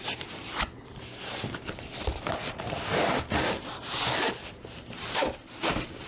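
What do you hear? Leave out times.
Cardboard box packaging being handled and searched through: rustling and scraping with scattered clicks, building to several sharp knocks and taps.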